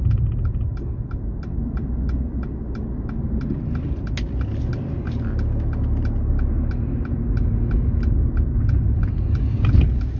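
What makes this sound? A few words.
car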